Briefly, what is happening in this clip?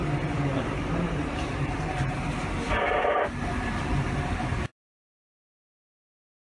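Indistinct voices of people talking over a steady low hum of equipment.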